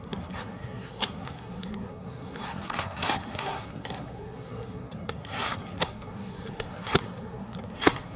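An Outdoor Edge RazorLite replaceable-blade knife slicing through a rubber snow plow deflector. The cut gives rough scraping strokes with a sharp click now and then.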